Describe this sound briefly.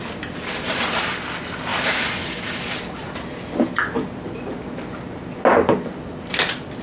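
Small items handled on a table: a few sharp knocks as things are set down.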